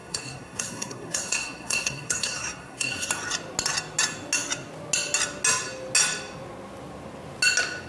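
A spatula tapping and scraping against a glass bowl as diced fruit is scraped out of it: a quick run of sharp clinks, some briefly ringing, over about six seconds, then one more near the end.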